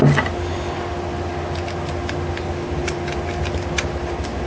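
Small metal clicks and ticks of tweezers picking at a lube-caked shim on an airsoft gearbox's crown gear, after a brief clatter of handled parts at the start. A steady low hum runs underneath.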